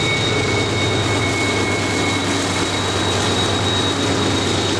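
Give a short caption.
Freight cars rolling through a tight curve, their wheel flanges squealing in thin high tones over the steady rumble of the wheels.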